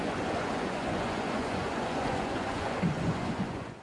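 Steady rushing of fast-flowing water in a concrete irrigation canal, cutting off abruptly near the end.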